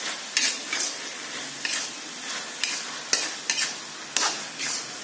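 Vegetables, meatballs and egg sizzling in a wok while a spatula stirs and scrapes them. Sharp scraping strokes come irregularly, about one a second, over a steady sizzle.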